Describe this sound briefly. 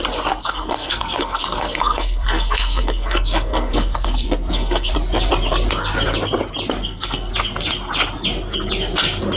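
Close-miked eating of soft stewed duck feet: wet chewing, sucking and lip-smacking as the skin and meat are pulled off the small bones. Sharp clicks come all through it.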